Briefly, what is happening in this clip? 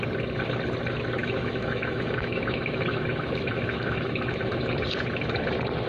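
Water trickling and bubbling steadily in an aquarium over a low steady hum, with many faint ticks.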